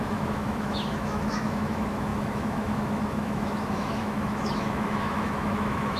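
Steady low hum of distant city traffic, with a few faint, short high chirps of small birds over it.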